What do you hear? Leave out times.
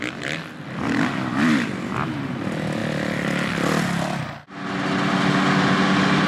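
Motocross bike engines on a dirt track, revving up and down as riders race past.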